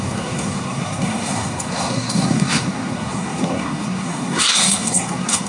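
Great Dane making low sounds as it rolls on its back in the grass and has its chin rubbed, with one short, louder sound about two-thirds of the way in. The sound cuts off shortly before the end.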